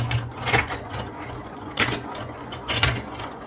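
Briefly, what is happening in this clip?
Plastic balls rolling and rattling through a plastic block marble run: they whirl around the funnels and clatter down the chutes, with frequent sharp clacks as they drop through holes and knock into one another.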